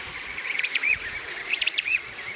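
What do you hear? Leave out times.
Emperor penguin colony calling: many short, high-pitched calls that sweep in pitch, coming in scattered clusters over a steady din of more distant calls.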